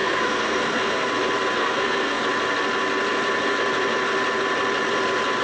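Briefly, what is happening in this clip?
Metal lathe running while turning an annealed 4140 tool-steel bar under automatic carriage feed: a steady mechanical run with a constant gear whine from the drive.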